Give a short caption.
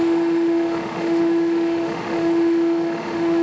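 Airbus A320 engines idling as the jet taxis after landing, heard inside the cabin.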